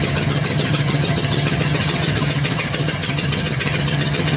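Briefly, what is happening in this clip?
Harley-Davidson Shovelhead air-cooled V-twin, freshly given a full engine overhaul, idling steadily with an even, rapid pulsing beat.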